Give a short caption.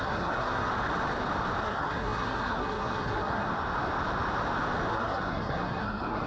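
Wind rushing over the microphone of a camera on a small aircraft in flight.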